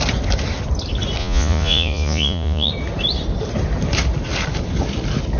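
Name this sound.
outdoor ambience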